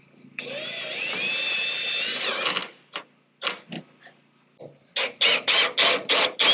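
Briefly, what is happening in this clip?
Power drill driving screws: short runs of rapid clicking alternate with two longer stretches of the motor running and whining, its pitch shifting as the speed changes.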